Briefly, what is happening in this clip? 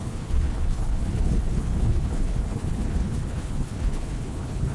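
Thunderstorm ambience: steady rain with low rolls of thunder that swell several times.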